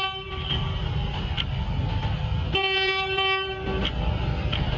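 Bathara Kresna railbus sounding its horn: one steady tone that ends about half a second in, then a second blast of a little over a second starting near the middle, over a low rumble of the railbus and street traffic.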